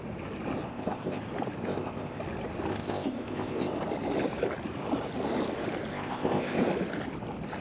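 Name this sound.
waves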